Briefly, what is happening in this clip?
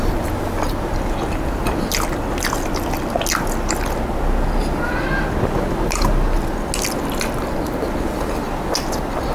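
Close-miked chewing of bún đậu mắm tôm (rice vermicelli, fried tofu and pork), with many scattered small wet mouth clicks.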